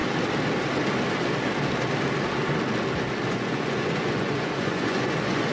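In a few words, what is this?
rain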